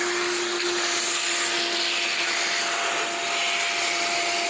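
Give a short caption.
Shop vacuum running steadily with a constant motor hum, sucking up drilling and tapping debris from a drill press table and workbench. The suction hiss swells and fades as the nozzle moves over the surfaces, with a few sharp clicks of debris hitting the hose.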